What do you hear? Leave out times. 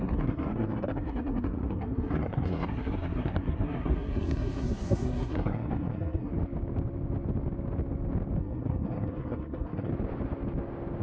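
Johnson 115 hp outboard motor running under way on a speedboat.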